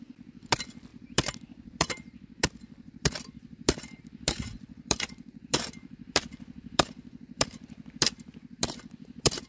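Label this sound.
chopping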